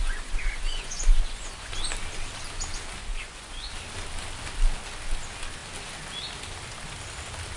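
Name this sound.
rain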